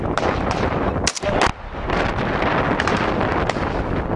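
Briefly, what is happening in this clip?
Gunfire in a firefight.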